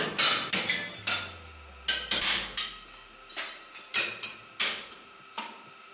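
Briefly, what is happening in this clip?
A black cooking pan cracking and breaking apart under a 100-ton hydraulic press.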